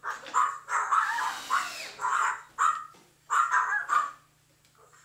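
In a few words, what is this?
dog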